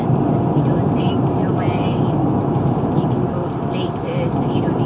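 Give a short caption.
Steady road and engine noise heard inside the cabin of a moving car.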